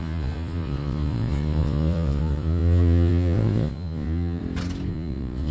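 Yamaha R15 motorcycle's single-cylinder engine running and revving, its pitch climbing for about two seconds before it drops off sharply about three and a half seconds in, with a few short clicks near the end.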